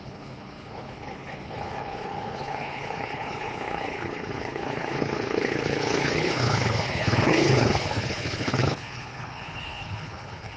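A passing vehicle's engine, growing louder over several seconds and dropping in pitch as it goes by, then cutting off suddenly about eight and a half seconds in.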